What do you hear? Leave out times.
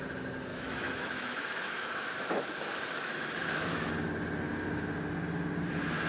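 Engine of an off-road vehicle running under load as it drives up a rough gravel mountain track, heard from inside the cab. The engine note changes several times as the throttle and gearing shift.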